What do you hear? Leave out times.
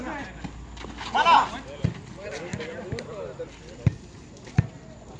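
A volleyball being struck by hands during outdoor play, a few sharp slaps spread through the rally, among players' shouts and talk.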